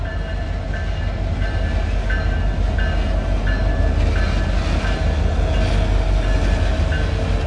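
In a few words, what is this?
locomotive horn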